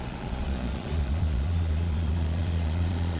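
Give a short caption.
Diesel engine of a heritage railway vehicle running.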